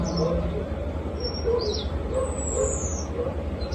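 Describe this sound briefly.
Small birds chirping and trilling.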